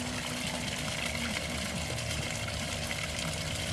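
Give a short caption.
Small pond fountain jet splashing steadily onto the water surface, with a faint steady hum underneath.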